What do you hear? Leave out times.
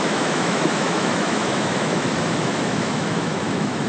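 Steady rushing water noise of a background nature soundscape, growing slowly louder.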